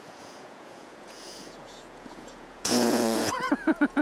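A man's loud cry of under a second, followed by a quick run of about five bursts of laughter, over the steady rush of the river: his reaction to missing a fish on the float rod.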